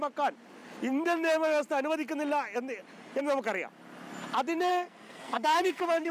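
A man speaking in Malayalam in short phrases, with road traffic passing in the background between his words.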